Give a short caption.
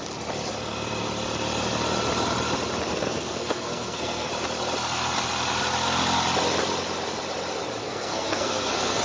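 Suzuki V-Strom DL650's V-twin engine running under way.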